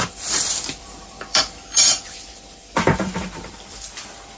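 Metal utensils clinking against a saucepan as flour is spooned into mashed potato, the loudest a sharp clink about two seconds in. About three seconds in, a cluster of duller knocks and scrapes as a metal potato masher works the flour into the potato in the pan.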